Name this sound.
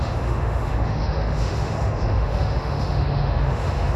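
ambient noise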